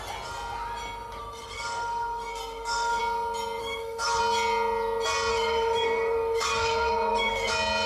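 Church bells tolling on a film soundtrack, played through a home-theatre speaker system and picked up by a phone microphone in the room. There are about seven strokes, coming roughly once a second or a little slower, and each one rings on into the next.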